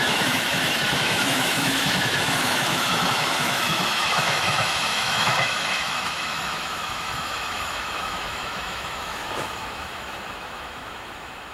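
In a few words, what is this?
passenger train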